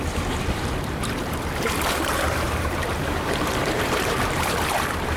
Επαρ.Οδ. Τήνου-Καλλονής, Τήνος, Ελλάδα - The Sound of Waves at seaside of Stavros
The Sound of Waves at Seaside of Stavros.
Recorded by the soundscape team of E.K.P.A. university for KINONO Tinos Art Gathering.
Recording Equipment: Ζoom Η2Ν
Tinos, Greece, 23 July 2018, 16:15